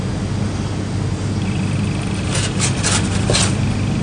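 Mostly near silence, with three or four short, soft rustles in the second half as a folded cardstock greeting card is turned over and handled.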